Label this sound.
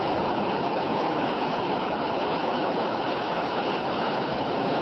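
ocean waves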